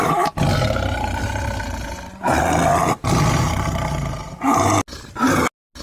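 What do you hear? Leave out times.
Tiger roaring over and over.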